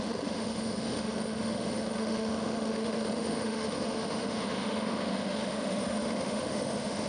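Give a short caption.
Helicopter's rotor and turbine running as it flies low close by, with a steady high whine over the rotor sound.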